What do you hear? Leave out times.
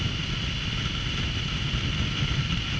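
Triumph Tiger 900 three-cylinder motorcycle running at steady road speed, heard through heavy wind rush on an action camera's microphone. A steady high whine rides over the wind, drifting slightly in pitch.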